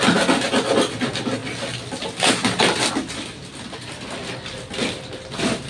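Packing cardboard rustling and scraping as it is handled and pulled about inside a box, in a series of irregular scrapes, the loudest about two and two and a half seconds in.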